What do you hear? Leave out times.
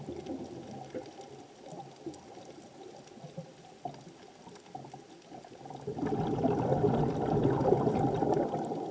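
Water heard underwater.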